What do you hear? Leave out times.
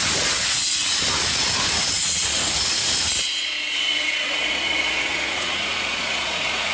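Stanley table saw with a 10-inch, 80-tooth DeWalt blade spinning up with a rising whine.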